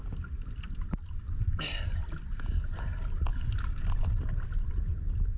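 Sea water sloshing and splashing right at the waterline, with scattered drips and sharp little splashes as a wet fishing net is hauled up out of the sea, and one louder splash about one and a half seconds in.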